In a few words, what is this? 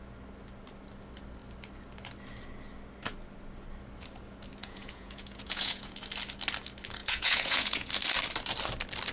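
trading cards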